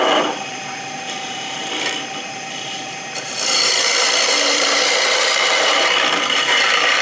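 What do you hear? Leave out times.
Lathe tool cutting across the face of a spinning wooden disc, giving a steady scraping rasp. It comes in two long passes.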